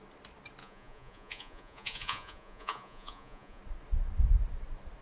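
Computer keyboard keys clicking in short scattered runs as a username and password are typed. About four seconds in comes the loudest sound, a low muffled rumble lasting about a second.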